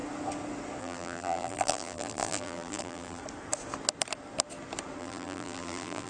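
Steady low background hum with a scatter of sharp clicks and taps in the middle, several of them close together.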